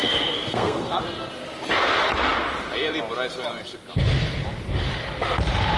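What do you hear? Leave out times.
Thuds and bangs of weight training on lifting platforms, several sudden impacts and a few sharp clanks, over background chatter in a large hall.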